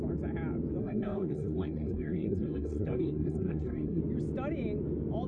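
Steady low rumble of a moving car heard from inside the cabin, with a voice going on over it.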